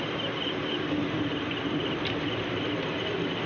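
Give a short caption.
Crickets chirping in a steady pulsing trill over a continuous low hum and rumble.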